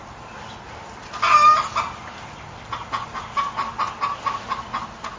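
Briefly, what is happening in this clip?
Chickens clucking.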